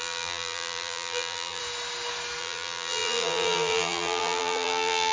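Dremel rotary tool with a router attachment running steadily at high speed with a constant whine, slowly cutting a pocket into a foam insert. About three seconds in, the cutting gets louder and rougher, and the whine drops a little in pitch as the bit works under load.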